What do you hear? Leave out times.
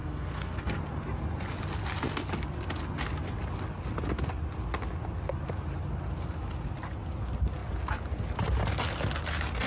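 Plastic packaging crinkling and rustling while cardboard tubes and boxes are handled.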